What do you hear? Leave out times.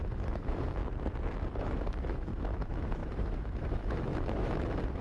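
Heavy wind buffeting the microphone while riding a Kaabo Mantis Pro electric scooter at speed.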